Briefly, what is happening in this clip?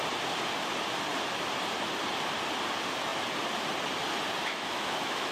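Loud, steady rush of a fast white-water mountain river pouring over boulders.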